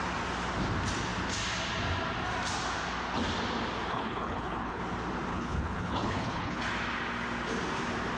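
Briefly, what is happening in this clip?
Ice hockey play: frequent sharp clacks of sticks, puck and boards, with skate blades scraping the ice, over a steady hum in the rink.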